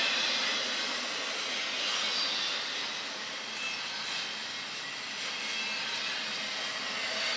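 Double-stack intermodal well cars of a freight train rolling steadily past at close range, continuous wheel-on-rail noise with faint high wheel squeal, strongest near the start.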